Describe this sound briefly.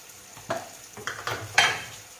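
Kitchen utensils and a dish being handled and stirred.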